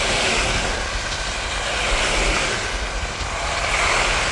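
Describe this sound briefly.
Road noise from a moving vehicle: engine and tyres running on a wet road.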